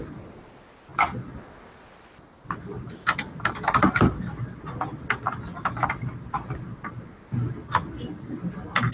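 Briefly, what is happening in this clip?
Irregular clicks and taps of a computer keyboard and mouse being used.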